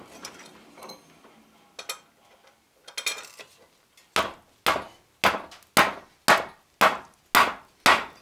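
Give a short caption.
Rawhide mallet striking a hot, twisted square iron bar bent into a ring over a steel cone mandrel, to round it without flattening the twist.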